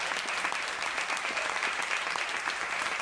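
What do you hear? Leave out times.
Audience applauding steadily.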